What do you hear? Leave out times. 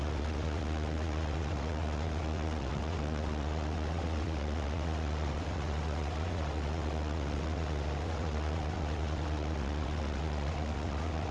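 Cessna 172 single-engine piston propeller plane in flight, heard from inside the cabin: a steady engine and propeller drone with a strong low hum, unchanging throughout.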